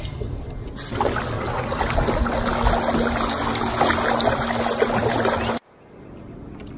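Water rushing and splashing along a moving kayak's hull, getting louder about a second in, with a steady low hum joining a little later. It all cuts off abruptly about six seconds in.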